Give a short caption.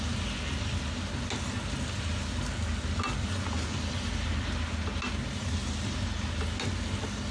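Vegetables and chicken sizzling softly as they are stir-fried in a frying pan.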